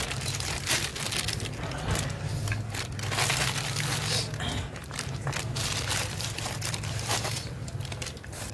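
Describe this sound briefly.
Plastic bag crinkling and rustling in irregular crackles as raw marinated chicken drumsticks are pulled out of it by hand.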